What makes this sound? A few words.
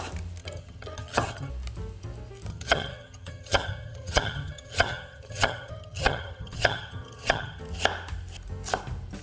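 knife chopping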